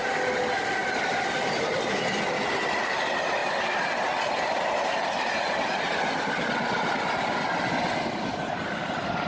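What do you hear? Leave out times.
Freight train approaching and passing through the station.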